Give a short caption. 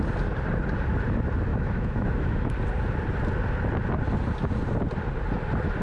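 Steady wind noise on a bicycle-mounted camera's microphone while riding at about 25 mph.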